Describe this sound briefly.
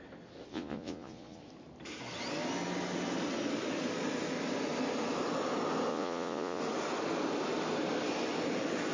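Pressure washer spraying water onto an air conditioner's evaporator coil at turned-down pressure, a steady spray.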